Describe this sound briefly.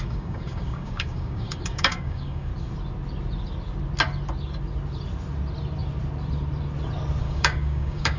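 Hand tools and metal parts clinking and knocking while working on a car's engine mounts: scattered sharp clicks and clanks at irregular intervals, over a steady low hum.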